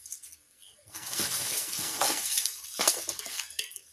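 Leaves and stems of a freshly cut vine rustling and scraping as it is pulled and gathered up. The sound comes in uneven bursts, starting about a second in and easing off near the end.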